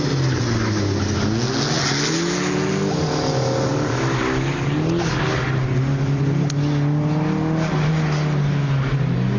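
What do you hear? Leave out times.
Turbocharged 1.8-litre Mazda BP four-cylinder of a Miata-based Exocet track car, its engine note repeatedly rising and falling as it is driven hard through corners, with some tyre squeal as the car slides.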